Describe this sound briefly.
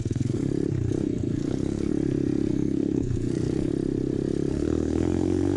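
A 125cc single-cylinder four-stroke pit bike engine running under way, its revs repeatedly rising and falling with the throttle, with a few clattering knocks over the rough ground.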